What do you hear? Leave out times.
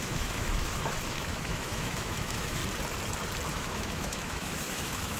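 Food frying in hot oil: a steady sizzling hiss with scattered crackles, shifting in tone a few times along the way.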